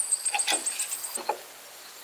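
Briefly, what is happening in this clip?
Bamboo poles knocking and clacking as they are handled, irregularly.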